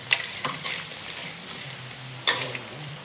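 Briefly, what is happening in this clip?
Small crabs frying in a large pan with a steady sizzle, broken by frequent sharp scrapes and knocks as a metal spatula stirs and turns them against the pan.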